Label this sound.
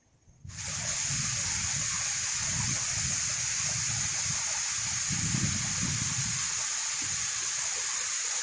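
waterfall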